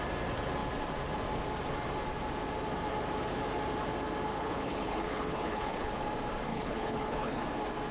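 Fendt 724 Vario tractor's diesel engine running under load while pulling a Grimme SE 150-60 potato harvester, whose digging and sieving gear runs along with it: a loud, steady mechanical rumble with a steady whine over it.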